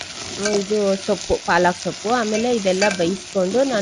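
Sliced onions sizzling in hot oil in a metal pot while a spatula stirs them, the spatula scraping the pot with repeated short, wavering squeaks.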